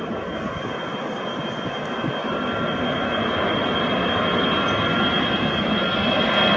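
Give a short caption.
Ilyushin Il-76's four Solovyov D-30KP turbofans at takeoff power during the climb-out, growing steadily louder as the aircraft comes toward the listener, with a steady high whine over the jet noise.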